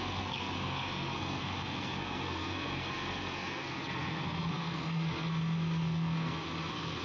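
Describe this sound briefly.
Belarus tractor diesel engines running while working front loaders, the engine revving up several times.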